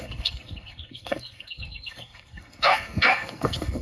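A dog barking, two short barks close together about three seconds in, with faint high chirping before them.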